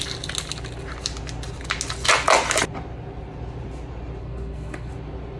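Vacuum-sealed plastic sausage package being peeled and torn open by hand: crackling and tearing of the plastic film over the first three seconds, loudest about two and a half seconds in. Afterwards only a faint tap is heard.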